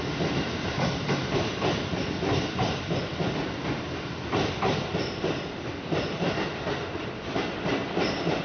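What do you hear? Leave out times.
JR Central 373 series electric train's inverter-driven traction motors whining.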